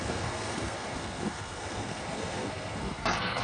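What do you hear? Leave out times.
Waves washing and breaking against shoreline rocks, with wind rumbling on the microphone.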